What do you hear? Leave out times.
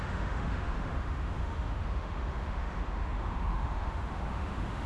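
Wind rushing over the microphone on a moving ride, over a steady low rumble of road traffic.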